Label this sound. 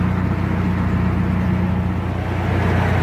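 boat engine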